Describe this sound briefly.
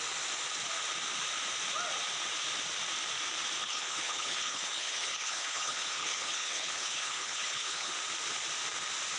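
Heavy rain falling on foliage together with a flooded stream rushing past, a steady, unbroken wash of noise.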